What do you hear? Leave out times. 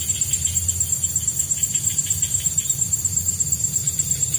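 Insects trilling in a steady, high, rapidly pulsing chorus, with a low steady hum underneath.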